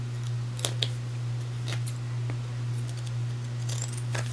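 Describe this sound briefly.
Scissors cutting through layers of duct tape stuck to a slipper sole, in scattered separate snips.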